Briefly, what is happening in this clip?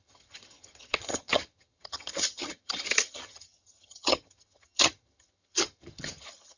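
Glossy slime being squeezed, pressed together and stretched by hand: irregular sharp wet pops and clicks with softer squelching between them.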